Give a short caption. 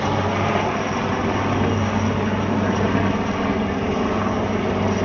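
Military aircraft flying low overhead.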